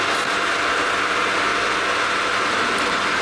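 A small cooling fan running with a steady, even whir and no change in speed.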